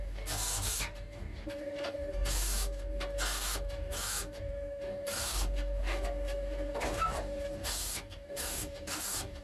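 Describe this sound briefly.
MIG welder laying a row of short stitch welds on thin sheet steel.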